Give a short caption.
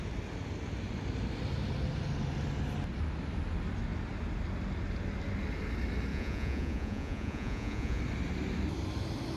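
Steady roadside noise of heavy highway traffic rumbling past.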